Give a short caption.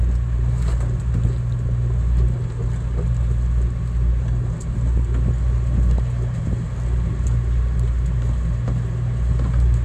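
A fishing boat's engine running with a steady low drone, heard from the deck, with scattered clicks and knocks.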